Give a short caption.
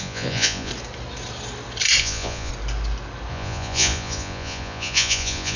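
Utility knife shaving the broken end of a wooden spatula handle: short, sharp, irregular paring strokes, a dozen or so, over a faint steady hum. The wood is being whittled to round off a sharp corner.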